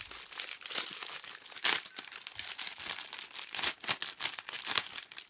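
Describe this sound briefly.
Thin clear plastic bags and film around a Gunpla model kit's runners crinkling and rustling as hands handle them, with a few sharper snaps among the crackle.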